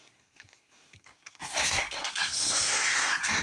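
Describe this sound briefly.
Kraft-paper food bags and a cardboard shipping box rustling and crinkling as the bags are handled.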